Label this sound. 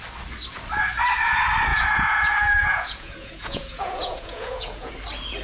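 rooster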